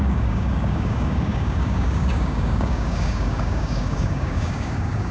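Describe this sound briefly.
Road traffic: vehicle engines running nearby with a steady low hum.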